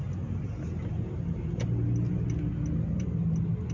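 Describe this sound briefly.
In-cabin sound of a 2015 Honda HR-V's 1.5-litre four-cylinder engine and tyres as the car drives off.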